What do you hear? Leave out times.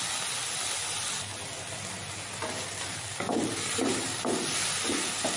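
Sliced chicken breast frying in oil in a non-stick frying pan, with a steady sizzle. A spatula knocks and scrapes against the pan again and again as the pieces are stirred and turned.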